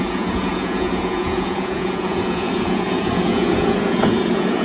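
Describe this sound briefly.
iRobot Roomba i7 robot vacuum running at its normal suction on a hard wood floor.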